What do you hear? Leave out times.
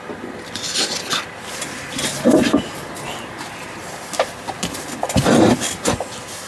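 Handling noise from a plastic model kit body being turned and brushed in the hand: soft rustles and small ticks.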